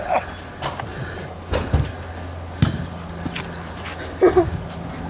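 A football being knocked about on grass by playing dogs: three sharp thumps, about a half, one and a half and two and a half seconds in. A person laughs briefly near the end.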